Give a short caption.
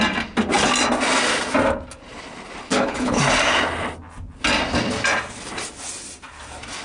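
Irregular knocks, clicks, scrapes and rustles of a person handling tools and panels while working at a gas furnace, coming in clusters with quieter gaps between.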